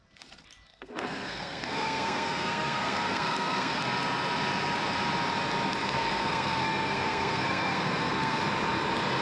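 Electric air blower forcing air into a small brick forge to bring a knife blank to forging heat: it switches on about half a second in, runs loud and steady with a faint whine, and cuts off suddenly near the end.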